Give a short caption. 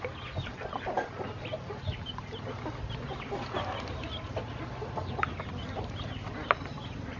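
Ducklings peeping continuously: many short, high chirps overlapping, with a few louder calls now and then.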